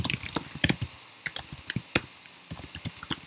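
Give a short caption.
Typing on a computer keyboard: a quick, irregular run of key clicks broken by short pauses.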